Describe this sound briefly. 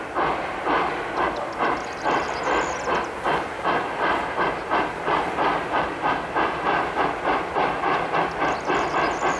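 Steam locomotive OL49 pulling away with a train, its exhaust chuffing in an even beat that quickens steadily and grows louder as it approaches.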